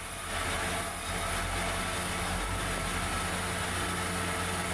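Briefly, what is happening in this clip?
Vertical band saw mill running, its blade cutting through soft, light pulai wood with a loud steady hiss over the machine's hum.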